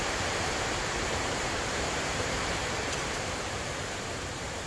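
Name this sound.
background noise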